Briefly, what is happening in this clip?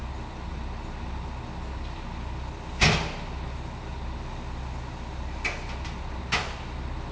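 A steady low hum throughout.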